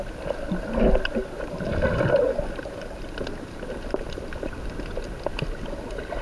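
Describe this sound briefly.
Water sloshing and gurgling picked up by a camera held just under the sea surface, with irregular swells and a few sharp knocks and splashes as snorkelers swim close by.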